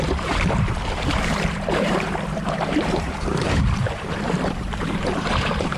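Water sloshing and splashing as people wade through shallow seawater, in irregular splashes, over a faint steady low hum.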